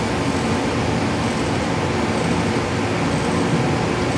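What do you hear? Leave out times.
Battered chicken deep-frying in hot oil, a steady sizzle.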